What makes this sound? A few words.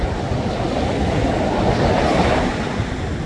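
ocean waves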